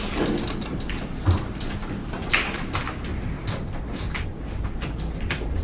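Scattered sharp clacks of billiard balls striking each other on pool tables, a few per second at irregular intervals, over a low steady room hum.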